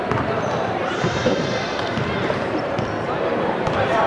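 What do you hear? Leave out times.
A basketball being dribbled on a hardwood gym floor, over a steady murmur of voices from spectators and players echoing in the gym.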